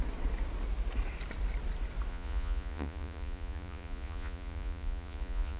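Kayak paddle strokes alternating sides, the blade dipping into the river with faint splashes and drips and a few small knocks, over a low steady rumble.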